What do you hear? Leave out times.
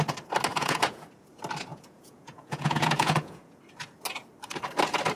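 Hand screwdriver driving the screws that fix a motherboard into a metal PC case: irregular clicks, scrapes and light rattles with short pauses between them.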